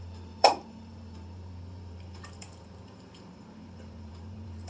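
Computer mouse clicking: one sharp click a little over half a second in, then a few faint clicks, over a low steady hum.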